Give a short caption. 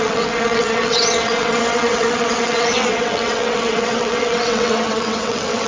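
Honeybees flying in numbers around the hive entrances of a bee house: a steady, many-voiced hum that swells and wavers slightly.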